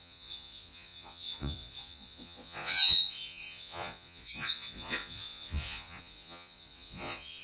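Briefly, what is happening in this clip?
Two dogs playing: three short, sharp high-pitched cries among light thumps and scuffling, with birds chirping steadily in the background.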